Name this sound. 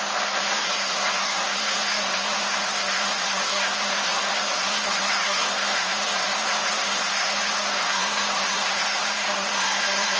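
motorcycle engine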